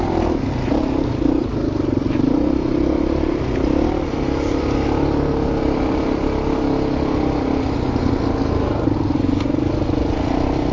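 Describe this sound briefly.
Single-cylinder dual-sport motorcycle engine running under way, its note rising and falling in pitch with the throttle.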